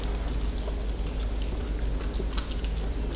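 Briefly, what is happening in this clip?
Two Bichon Frises licking and chewing peanut butter off spoons: faint, quick wet clicks and smacks over a low steady hum.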